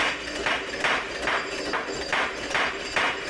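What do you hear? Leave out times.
Flywheel-driven power hammer running.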